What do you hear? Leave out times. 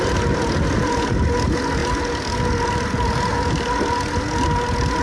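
Wind noise buffeting the microphone of a road bike riding along a country road, with tyre and road noise beneath and a faint steady hum.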